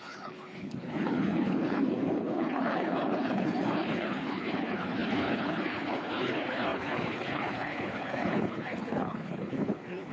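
The twin General Electric F414 jet engines of an F/A-18 Super Hornet making a slow, low-speed pass. The noise swells about a second in, then stays loud and steady for the rest of the pass.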